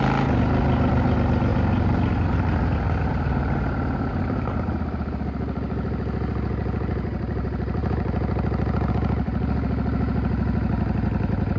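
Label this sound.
motorcycle engine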